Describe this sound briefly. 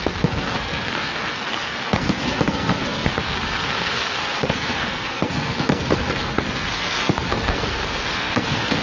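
Aerial fireworks bursting in a dense, continuous crackle, with frequent sharp bangs throughout.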